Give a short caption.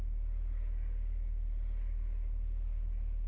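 Cab-interior noise of a 2-ton truck on the move: a loud, steady low rumble of engine and road.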